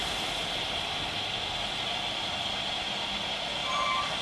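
Boeing 777 twin-jet engines running steadily at takeoff power during the takeoff roll and rotation.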